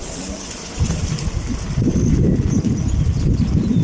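Bicycle rolling over paving stones: a low, uneven rumble with rapid knocks and rattles, starting about a second in and louder from about two seconds.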